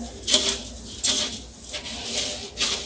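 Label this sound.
cornflakes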